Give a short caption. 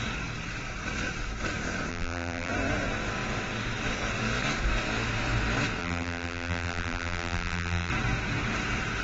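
Yamaha WR250F enduro motorcycle's single-cylinder four-stroke engine running under way, revving up and down as it is ridden.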